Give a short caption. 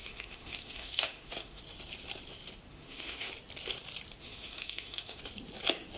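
Plastic packaging pouch crinkling and rustling as it is handled and pulled open, with irregular faint crackles and small tearing sounds.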